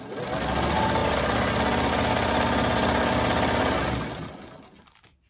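Vintage black sewing machine running as fabric strips are stitched: it builds up over about a second, runs steadily for several seconds, then slows and stops about a second before the end.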